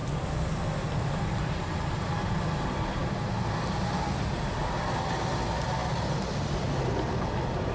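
Hi-rail Ford Super Duty pickup truck running along the railroad track on its rail gear: a steady rumble of engine and wheels on the rails.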